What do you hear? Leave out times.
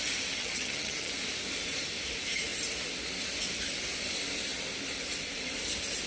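Freight train of tank wagons, hauled by an E186 electric locomotive, rolling past over points: a steady rumble of wheels on rail that grows louder.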